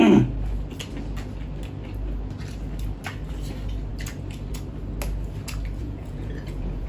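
Close-up eating sounds: chewing, and fingers mixing rice and fried chicken on steel plates, giving many small clicks and squishes. A brief loud vocal sound comes just after the start.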